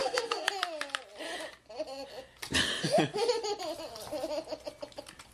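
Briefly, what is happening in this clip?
Toddler laughing hard, in repeated high-pitched bouts of belly laughter with short pauses between them.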